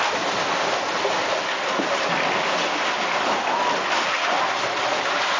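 Brick and concrete house collapsing: a steady rush of rumbling noise from falling masonry and rubble, with no single distinct crash.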